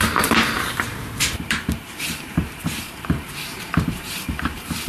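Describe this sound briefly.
Sharp clicks and knocks of gloved hands and a screwdriver working on the plastic housing of an old hammer drill being taken apart.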